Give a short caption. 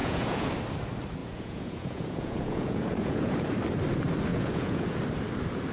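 Small waves washing onto a sandy shore, mixed with wind buffeting the microphone.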